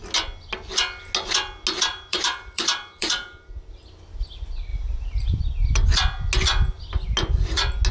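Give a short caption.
Short, sharp metal-on-metal scraping strokes on a New Holland 474 sickle bar, as dirt is scraped off the seat so a knife section sits down flat.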